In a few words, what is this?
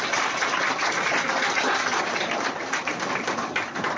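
applause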